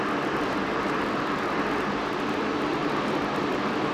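Steady, even background hiss with a faint low hum underneath, unchanging throughout.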